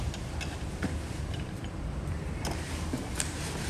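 Light clicks and taps scattered irregularly over a low steady hum.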